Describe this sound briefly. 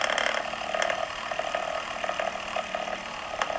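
Small motor and gears inside a motorised plush toy tiger whirring with quick clicking as it moves.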